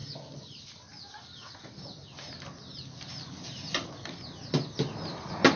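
Birds chirping, a quick high call repeating about three times a second, with chickens clucking. A few sharp knocks come near the end, the loudest about five and a half seconds in.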